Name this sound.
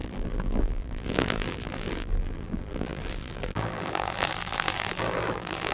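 gym chalk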